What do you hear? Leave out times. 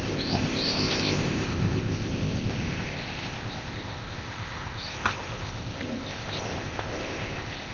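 Seaside outdoor ambience: a low wash of waves and wind under a steady high-pitched insect chorus.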